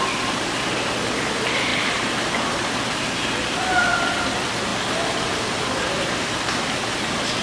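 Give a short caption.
Small birds chirping and calling, with many short, scattered notes over a steady background hiss.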